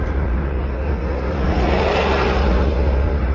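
Car engine and road noise heard from inside the cabin in slow traffic: a steady low rumble, with a broader swell of traffic noise about one and a half seconds in.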